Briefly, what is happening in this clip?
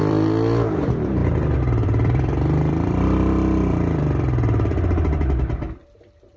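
Inline-six outboard motor with its cowling off, running on a stand and revved up and down several times by hand.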